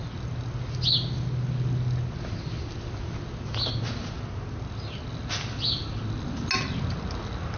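A bird chirping now and then, short high chirps, over a faint low hum. About two-thirds through comes a single sharp click, the loudest sound, from the test-kit hose fittings being handled at the backflow preventer.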